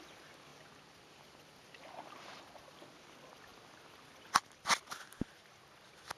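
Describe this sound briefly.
Canoe paddle strokes in calm river water.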